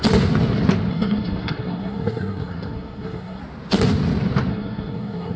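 Fireworks going off: two loud bangs about three and a half seconds apart, each followed by a scatter of smaller cracks and pops, over a continuous low rumble.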